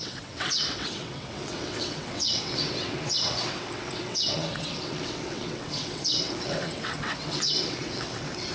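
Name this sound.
bird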